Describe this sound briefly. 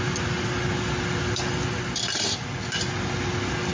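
A steady low mechanical hum with one constant tone runs throughout. Over it, a few sharp clinks of metal on a stainless steel cooking pot.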